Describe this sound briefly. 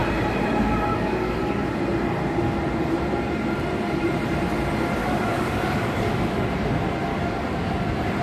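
Road traffic passing.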